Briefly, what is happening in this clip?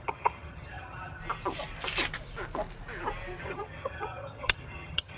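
Aseel chickens clucking in short, scattered calls, among many sharp clicks and ticks.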